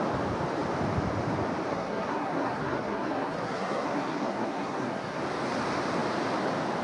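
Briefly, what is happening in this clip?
Storm surf on the Black Sea breaking on a sandy beach.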